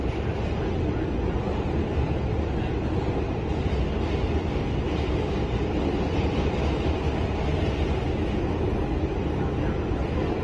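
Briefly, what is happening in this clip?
Steady, loud running noise inside a New York City Subway A train car under way: the rumble of wheels on the rails, with no single event standing out.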